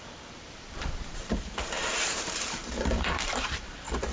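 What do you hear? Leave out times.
Handling noises as clothes and stored items are picked up and moved about: rustling and scattered knocks, clicks and thumps at uneven intervals.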